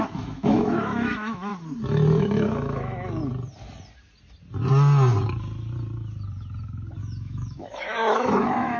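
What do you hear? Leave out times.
Lions growling and snarling in repeated loud bouts, with short pauses between them.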